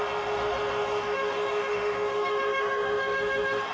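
Hockey arena goal horn sounding for a home-team goal: one long, steady, multi-note blast that cuts off just before the end.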